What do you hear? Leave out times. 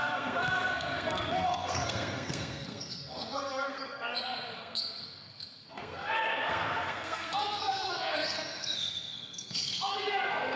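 Basketball game in an echoing gym: a ball bouncing on the hardwood court amid players' shouted, unintelligible calls.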